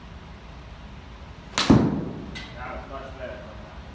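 Golf club striking a ball off a hitting mat on a full swing: one sharp crack about two seconds in, echoing briefly in the hall, followed by a softer click.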